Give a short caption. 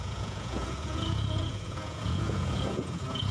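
Engine of a loaded Isuzu light truck labouring through deep mud, its pitch rising and falling as the driver works the throttle.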